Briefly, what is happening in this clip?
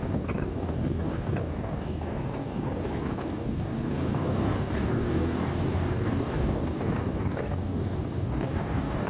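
Can-Am ATV engine running under way, its pitch rising and falling again and again as the throttle is opened and eased off. Wind rumbles on the microphone throughout.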